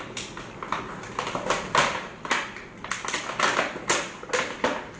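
Clear plastic packaging bag crinkling and crackling in an irregular run of sharp rustles as it is handled and opened to get a toy out.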